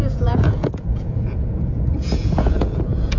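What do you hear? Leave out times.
Steady low rumble of a car cabin while driving, with a woman's voice talking over it.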